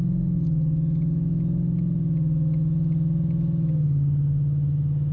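Supercharged 5.0 L V8 of a Ford F-150, heard from inside the cab, pulling steadily under moderate acceleration. Its pitch steps down about three and a half seconds in as the 10-speed automatic upshifts.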